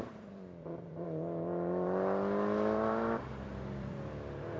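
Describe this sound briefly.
Modified car engines accelerating hard away one after another, each revving up through the gears with the pitch climbing and dropping back at every upshift.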